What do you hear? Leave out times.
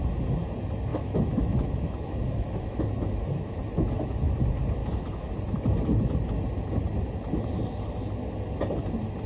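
Inside the cabin of an E751-series electric express train pulling out of a station: a steady low rumble of wheels and running gear.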